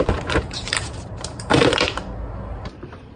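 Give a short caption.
Packing and handling noises.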